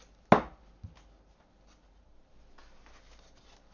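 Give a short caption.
Workbench handling sounds.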